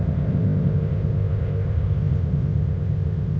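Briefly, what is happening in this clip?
2020 Subaru STI's turbocharged 2.5-litre flat-four through a Remark axle-back exhaust, heard right at the tailpipes.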